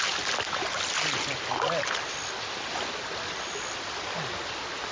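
Shallow creek running over a stony riffle: a steady, even rush of water. A few short sharp sounds and a faint voice come in the first two seconds.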